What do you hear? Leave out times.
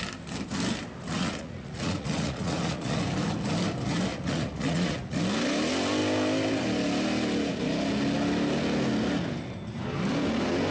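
Lifted mud-bogging trucks' engines revving hard through a deep mud pit, the pitch rising and falling over and over as the throttle is worked.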